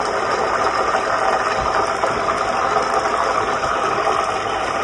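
A pot cooking hard on the stove: a steady bubbling, sizzling noise.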